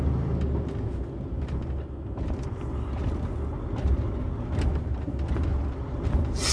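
Articulated lorry's diesel engine running steadily with a low rumble, heard from inside the cab. About six seconds in there is a short burst of hissing air from the truck's air system.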